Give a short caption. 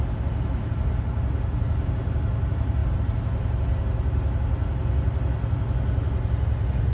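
Steady low rumble of a semi-truck's engine and tyres at highway speed, heard from inside the cab.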